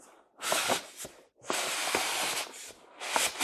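Packaging of a boxed O-scale model train flat car rustling and crinkling as it is handled and unwrapped, in three bursts with small clicks, the longest about one and a half seconds in.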